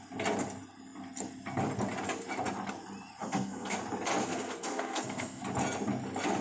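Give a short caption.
Hitachi hydraulic excavator's diesel engine running steadily under digging load, with irregular clanks and scrapes from the bucket and boom as it scoops and dumps soil.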